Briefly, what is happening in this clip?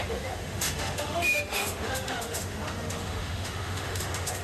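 Busy street-food stall ambience: a loud babble of voices and traffic over a steady low hum, with repeated sharp clicks of metal kabab skewers being handled and turned on a charcoal grill.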